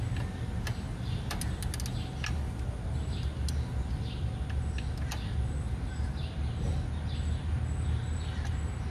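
Steady low background rumble with a handful of sharp metallic clicks from hand tools working the clutch adjuster lock nut, and faint high chirps.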